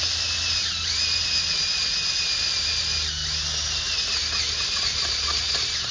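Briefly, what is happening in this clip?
Cordless drill spinning an auger bit into hard, rocky dirt.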